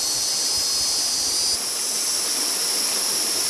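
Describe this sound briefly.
Forest insects buzzing in a steady high-pitched drone over an even hiss. The drone shifts abruptly in pitch and level several times.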